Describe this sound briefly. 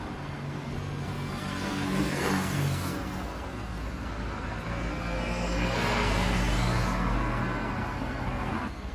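Street traffic: engines running and several cars passing on the road, each swelling and fading.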